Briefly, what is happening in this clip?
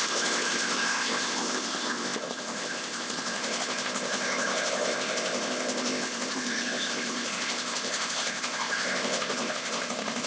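Bell 47G2 helicopter running at hover power, its 260 hp Lycoming piston engine and two-blade main rotor giving a loud, steady mechanical chatter as it lifts off and hovers low.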